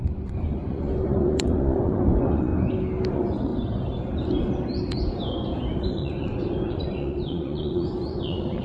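A small songbird singing a quick run of repeated high, sweeping notes for several seconds, starting a few seconds in, over a steady low drone and outdoor background noise.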